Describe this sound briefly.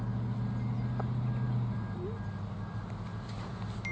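Diesel locomotive engine running with a low, steady hum whose pitch shifts a few times.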